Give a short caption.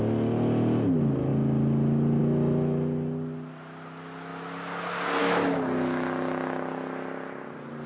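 Nissan Titan's 5.6-litre V8 through a Flowmaster FlowFX cat-back exhaust, accelerating through the gears.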